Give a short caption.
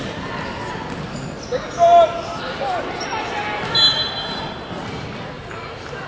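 Basketball bouncing on a gym floor during play, with voices echoing in the large hall and a few short sharp calls or squeaks.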